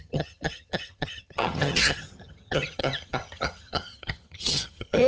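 Men laughing hard, breathless and wheezing in quick short bursts, with a harsh cough about two seconds in and a louder voiced laugh near the end.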